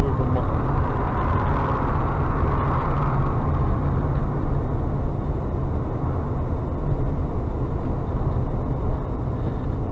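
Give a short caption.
Steady rumble of a car driving on a snowy road, heard from a dashcam inside the car: engine and tyre noise.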